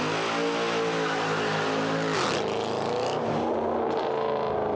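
Mercedes C63 AMG estate's V8 accelerating hard, the revs rising and held high. About two and a half seconds in there is a brief sharp break, and then the revs climb again.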